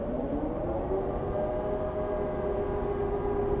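Electric drive motors of a Fountaine Pajot Saba 50 catamaran whining as the throttle is pushed forward. The pitch rises over about the first second, then holds nearly steady, over a low rumble.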